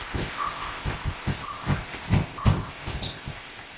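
Footsteps on the tree house's carpeted platform: a few dull thumps, the loudest two close together in the middle, with a few short faint high calls in the background.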